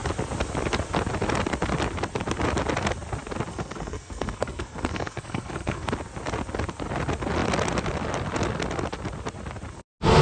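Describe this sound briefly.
A boat under way in rough, windy conditions. Wind and water noise with many short knocks comes first.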